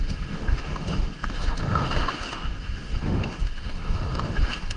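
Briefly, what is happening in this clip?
Kayak paddle dipping and splashing through the water in irregular strokes, with water sloshing against the plastic hull. Wind rumbles on the microphone underneath.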